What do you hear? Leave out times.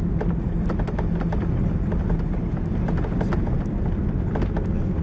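Steady low rumble inside an Airbus A330 cabin beside its Rolls-Royce Trent engine, with many short irregular clicks and rattles over it.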